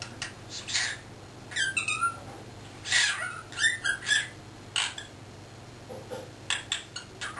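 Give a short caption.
Cockatiel squawking and chattering: a string of short, sharp calls and gliding whistled notes, the loudest call just before the calling stops.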